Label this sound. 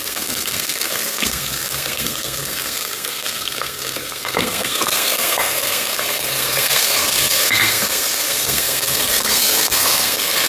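frying onions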